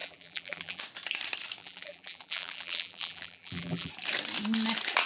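The foil wrapper of a Funko Marvel Battleworld Battle Ball is crinkled and peeled off by hand, making a dense, continuous run of crackles.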